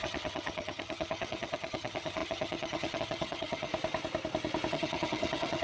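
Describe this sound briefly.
Engine-driven circular sawmill blade ripping a mindi log: a steady engine hum with a fast, even beat underneath.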